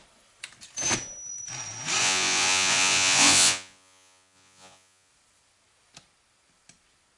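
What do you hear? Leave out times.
Cordless drill driving a TNT Tooling WSX wire stripper as Romex wire is stripped of its insulation.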